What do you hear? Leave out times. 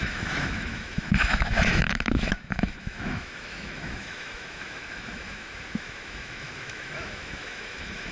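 Whitewater river rushing past a raft as a steady hiss.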